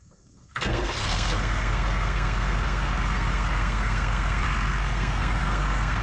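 Humvee V8 diesel engine starting up about a second in, catching almost at once with a brief loud burst, then settling into a steady idle.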